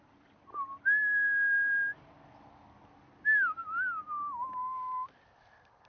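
A person whistling: a short note, then a high note held for about a second, then after a pause a note that wavers and slides downward before holding on a lower pitch.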